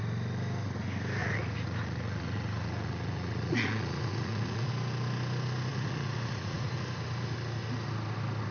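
Motorcycle engine running at a steady low speed: an even, low hum that holds without revving up or down.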